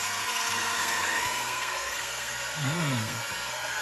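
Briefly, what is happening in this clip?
Portable rechargeable bottle blender running steadily, its small motor whining as it mixes protein powder and water.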